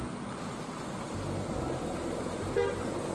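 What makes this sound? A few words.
bus horn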